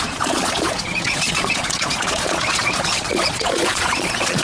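Mute swan cygnets feeding on floating dry pellets, their bills dabbling, splashing and clicking in shallow water, with short high whistling peeps from the cygnets.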